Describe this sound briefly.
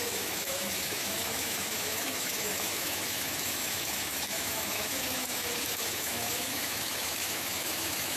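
Steady rain shower pouring down onto the leaves of fruit trees: an even, unbroken hiss.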